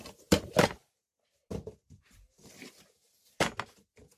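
Several hard thumps and knocks of things being handled and dropped: two loud ones close together about half a second in, a few lighter ones, and another loud pair near the end.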